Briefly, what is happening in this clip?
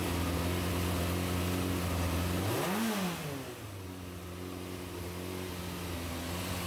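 Yamaha Diversion 600's air-cooled inline-four engine idling steadily, with quick blips of the throttle that rise and fall in pitch.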